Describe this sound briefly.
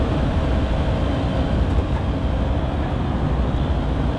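Steady low mechanical rumble of neighbouring packaged HVAC units running, with a faint hum through it and a few faint clicks as wire connectors are pulled from a controller board.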